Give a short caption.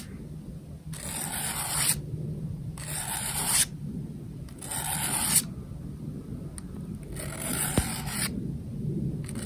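Bushcraft knife being sharpened on a diamond sharpening plate.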